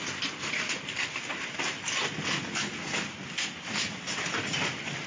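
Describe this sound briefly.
Goats moving about a bamboo-slatted shed among leafy fodder: irregular rustling, light clicks and knocks, with no bleating.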